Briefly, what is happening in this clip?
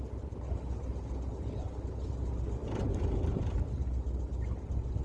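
Low steady rumble of the fishing boat's engine with wind.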